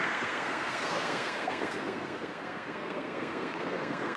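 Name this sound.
traffic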